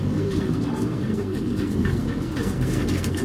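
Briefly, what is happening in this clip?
Racing pigeons cooing in their loft, many low overlapping coos running on without pause, with a few sharp knocks now and then.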